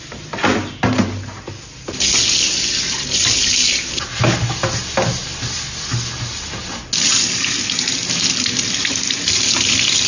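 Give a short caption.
Kitchen tap running into a stainless-steel sink while it is rinsed and wiped by hand.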